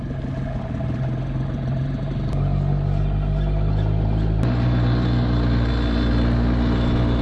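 Outboard motor on an inflatable skiff running steadily under way, its pitch changing twice, about two and a half and about four and a half seconds in.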